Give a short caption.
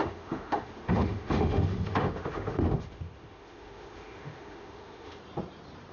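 Goats' hooves knocking and clattering on wooden ledges and boards, with hay rustling.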